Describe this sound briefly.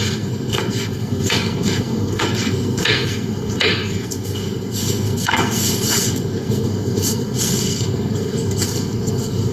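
Kitchen knife slicing bitter melon on a cutting board.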